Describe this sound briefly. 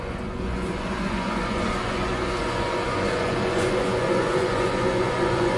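Steady running noise and hum of a passenger train heard from inside a Z1A compartment coach, growing gradually louder.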